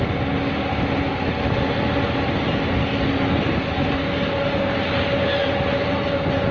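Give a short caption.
Vehicles on the move: a steady engine drone over road and wind noise.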